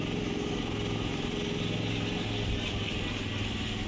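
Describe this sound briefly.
An engine running steadily at an even low pitch.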